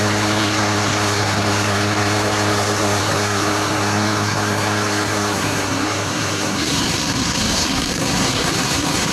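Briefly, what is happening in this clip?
Troy-Bilt TB160 push mower's 160cc Honda GCV160 single-cylinder engine running steadily while being pushed through tall grass.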